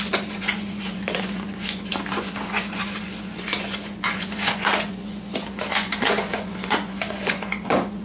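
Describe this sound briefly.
Cardboard box and clear plastic blister packaging being handled and opened.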